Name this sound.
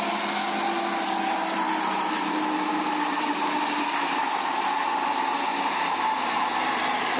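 forklift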